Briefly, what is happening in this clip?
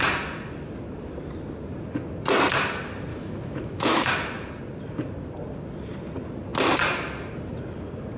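Pneumatic air stapler firing staples into wooden Langstroth beehive frames held in an assembly jig.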